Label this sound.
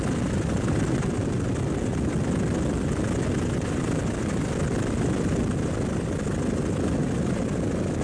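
helicopter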